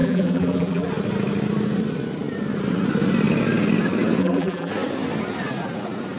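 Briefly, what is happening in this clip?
A motor vehicle engine running steadily nearby.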